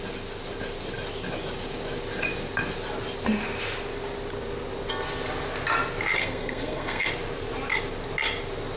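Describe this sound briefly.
A metal skimmer knocking and clinking against a steel pot of boiled goat meat.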